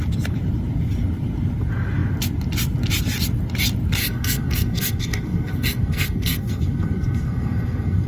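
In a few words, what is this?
sponge brush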